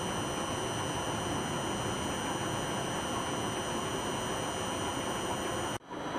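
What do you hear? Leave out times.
Ryazan deep hole borer's headstock running with its spindle and large chuck turning: a steady machine whir with high steady tones.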